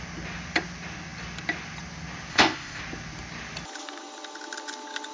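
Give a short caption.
Scattered light clicks and knocks of a valve grinder's wheel guard being handled and seated over the grinding wheel by hand.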